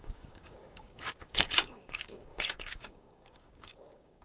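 A few light knocks and clicks from gear being handled on a small boat, the loudest about one and a half seconds in and again near three seconds.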